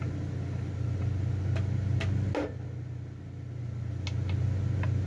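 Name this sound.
hand tools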